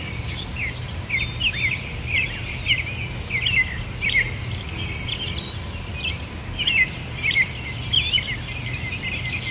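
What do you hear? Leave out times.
Many small birds chirping and trilling continuously in a woodland chorus, over a steady low hum.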